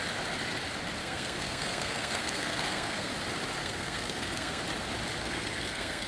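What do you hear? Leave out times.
Steady downpour of rain and small hail, with gusty wind rumbling on the microphone and the noise swelling and easing slowly.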